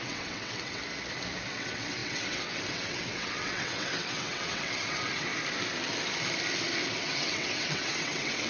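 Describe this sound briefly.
Märklin H0 model train, a BR 74 locomotive pulling open freight wagons, running on its metal track with a steady rolling and motor hum that grows slowly louder.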